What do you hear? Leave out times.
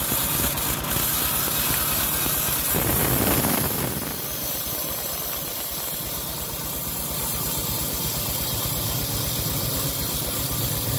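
Homemade bandsaw sawmill and its engine running steadily with a regular low beat while the blade saws through a hard jowar (johar) log, with a hiss from the cut. The sound shifts abruptly a few times.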